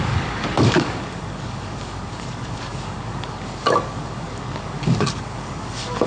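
A handful of separate sharp knocks, the loudest about four seconds in, over a steady low hiss.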